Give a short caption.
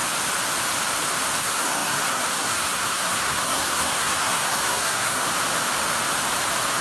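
Heavy rain falling steadily on and around the metal roof of a shelter, with water pouring off the roof's edge.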